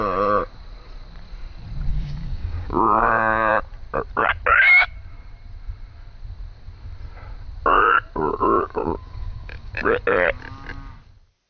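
A mouth-blown game call sounded in a series of drawn-out, wavering notes, some sweeping sharply upward in pitch, with pauses between them. A low rumble of wind or handling noise runs underneath, and the sound cuts off shortly before the end.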